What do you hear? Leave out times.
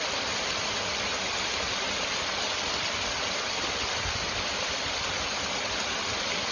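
Small waterfall pouring over stone steps into a stream: a steady rush of splashing, churning water.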